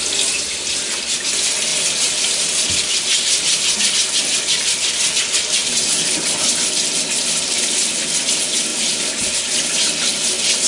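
Kitchen faucet running steadily over sweet potatoes into a stainless steel sink while they are rubbed by hand and scrubbed with a vegetable brush, with a fine, quick rasp of strokes over the splashing water.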